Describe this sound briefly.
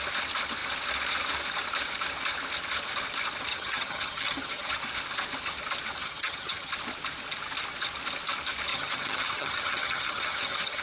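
Small water lapping against the boat's hull, heard through an action camera's waterproof housing as dense, irregular ticking and light patter.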